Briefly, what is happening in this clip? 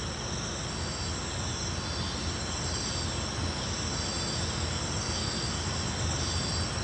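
Crickets chirping.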